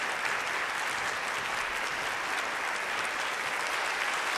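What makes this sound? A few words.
audience applause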